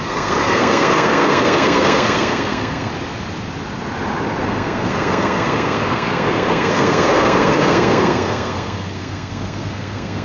淺水灣海濱公園, 三芝區後厝里, New Taipei City - the waves
Aircraft flying through, Sound of the waves
Zoom H2n MS+H6 XY
15 April 2016, ~07:00